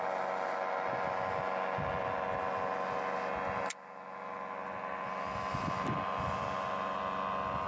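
Distant paramotor engine and propeller droning steadily in flight, with a sharp click and a sudden drop in level about halfway through.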